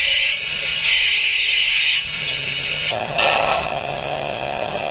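Combination belt and disc sander running, with a metal part pressed against the sanding belt in two grinding passes, each about a second long, to grind off zinc galvanizing before welding. About three seconds in, the motor hum gives way to a steady rushing noise, with one more short burst.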